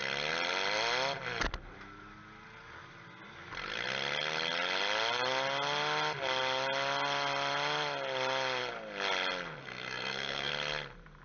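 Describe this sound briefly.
Demolition derby car's engine, heard from a camera mounted on the car, revving up and falling back again and again as it drives.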